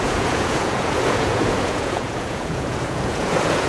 井垵海堤, Magong City - the waves
On the coast, Clipping block
Zoom H6 + Rode NT4